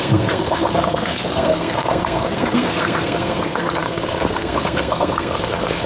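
Thick palm butter soup boiling in a large pot: a steady bubbling with many small, irregular pops.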